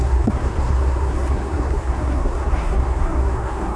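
Sicilian (Sicula) honeybees humming in an opened wooden hive, the restless hum of a queenless colony that the beekeeper hears as a sign the colony is not in order. One short knock about half a second in.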